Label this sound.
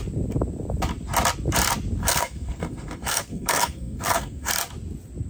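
cordless drill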